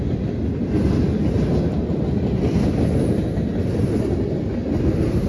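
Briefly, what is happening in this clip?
Freight cars of a long train rolling past: a steady, loud rumble of steel wheels on rail with a repeated clickety-clack as the wheel sets cross rail joints.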